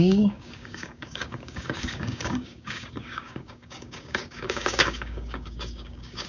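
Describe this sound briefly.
Photocards being handled and slid in and out of clear plastic binder sleeves: scattered light crinkles, scrapes and taps of card against plastic film throughout.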